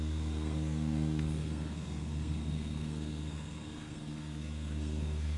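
A steady low mechanical hum from a running machine, swelling slightly and dipping a little past halfway.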